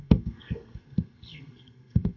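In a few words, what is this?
clicks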